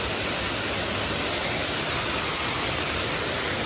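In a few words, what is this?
waterfall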